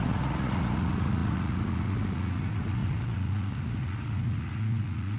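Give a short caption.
Fiat 72-93 tractor's diesel engine running with a steady drone.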